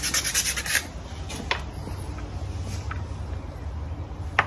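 Quick back-and-forth sanding strokes of a small starter part rubbed on abrasive paper, stopping about a second in. A few light clicks and taps of parts on the workbench follow, with two sharp clicks near the end.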